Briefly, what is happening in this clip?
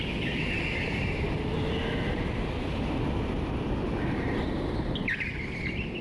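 Go-kart running at racing speed around an indoor track, its motor note rising and falling through the corners.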